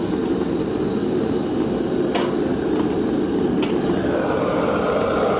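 Rabbit pieces deep-frying in a wok of hot oil, a steady bubbling and sizzling over the running noise of a commercial wok stove. A ladle clinks against the wok twice, and the sizzle turns brighter near the end as the wok is tipped to drain.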